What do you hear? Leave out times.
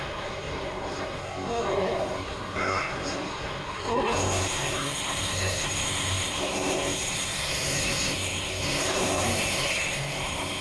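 Operating-room background.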